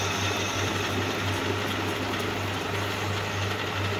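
Metal lathe running with a steady low hum while turning a steel axle blank. The cut goes smoothly, with no groaning from the machine, a sign that the steel is free-cutting.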